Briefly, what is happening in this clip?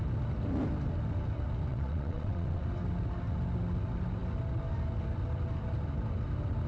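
Motorcycle engines idling at a standstill, a steady low rumble.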